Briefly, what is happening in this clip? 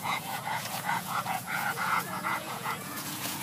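Siberian husky whining and panting in short quick bursts, worked up at the sight of a kitten it is straining toward on the leash.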